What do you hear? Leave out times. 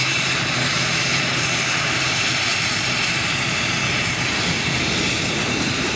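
ATR 72-600 turboprop engines running steadily on the ground, a constant high whine over a low drone.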